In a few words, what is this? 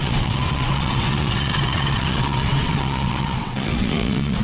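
level crossing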